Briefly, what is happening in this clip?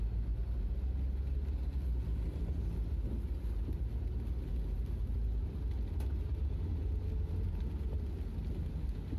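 Low, steady rumble of engine and tyre noise, heard from inside the cabin of a vehicle driving on a wet road.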